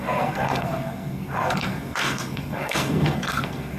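Small plastic toy trucks knocking and clacking as they are picked up and set down on a tabletop, with two sharp knocks about two and three seconds in.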